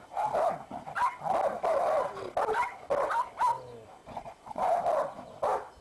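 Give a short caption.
Two dogs play-fighting, giving short barks and yips in quick succession.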